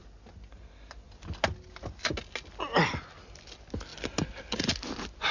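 Irregular knocks, scrapes and scuffs of hands and boots against granite boulders, about a dozen sharp hits spread unevenly with short rasping scrapes between them.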